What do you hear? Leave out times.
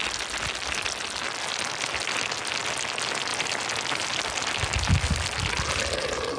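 Cauliflower tagine in a clay pot sizzling on the heat, a steady dense crackle.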